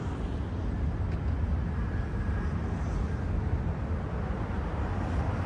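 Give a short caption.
An airplane passing overhead.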